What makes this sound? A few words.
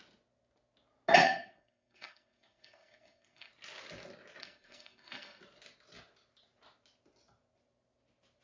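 kitchen dishes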